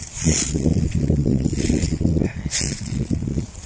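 Footsteps crunching and rustling through a thick layer of dry fallen leaves.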